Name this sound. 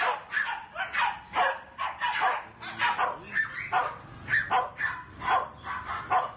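dog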